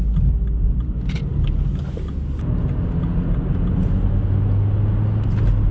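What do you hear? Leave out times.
Inside the cabin of a 2013 BMW 116i with Sport mode engaged, its 1.6-litre turbocharged four-cylinder engine runs under a steady low rumble of road and tyre noise.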